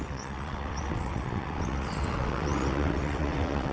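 Outdoor ambience on a windy day: wind rumbling on the microphone over a steady wash of distant traffic, with a few faint high chirps.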